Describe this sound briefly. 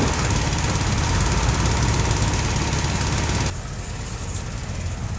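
Diesel engine of farm machinery running steadily.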